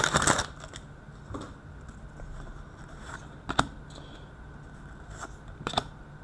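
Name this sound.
card pack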